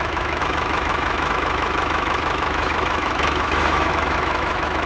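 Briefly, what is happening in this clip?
Miniature tractor's engine running steadily with a fast, even chug.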